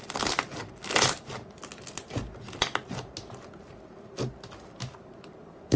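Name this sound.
slime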